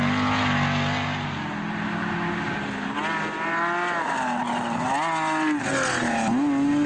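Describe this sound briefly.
Off-road race buggy and trophy-truck engines revving hard as they pass, their pitch climbing and dropping over and over.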